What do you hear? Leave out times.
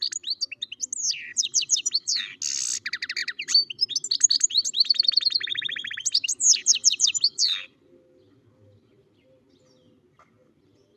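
Goldfinch × canary hybrid (goldfinch mule) singing: two long phrases of fast twittering notes and trills.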